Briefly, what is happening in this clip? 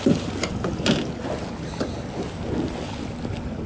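Steady wash of water and wind around a small drifting boat.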